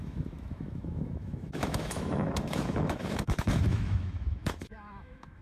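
A rapid volley of rifle gunfire from several shooters, starting about one and a half seconds in and stopping about four and a half seconds in, with a heavy blast of an explosive charge among the shots near its middle.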